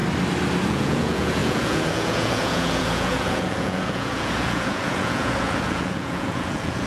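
Cars driving on a road, heard from a moving car: a steady engine drone with road noise and wind buffeting the microphone.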